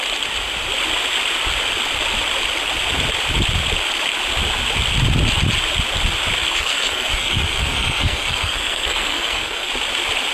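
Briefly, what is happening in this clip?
Shallow stream flowing over stones between ice and snow banks: a steady rushing, gurgling water sound. Short low thumps on the microphone come and go several times.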